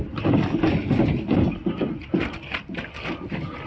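A drink-dispenser jug of gasoline and water being shaken and rocked on an ornate metal table. It gives an irregular run of sharp knocks and rattles.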